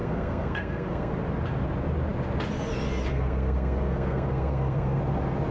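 City street traffic: a steady hum of passing vehicles, with a heavier engine rumble building from about halfway through and a short hiss about two and a half seconds in.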